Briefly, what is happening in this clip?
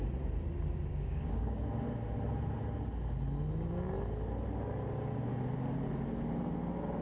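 Car engine accelerating through the gears, its pitch rising in several sweeps and dropping back at each upshift, under a steady low wind rush from driving with the top down.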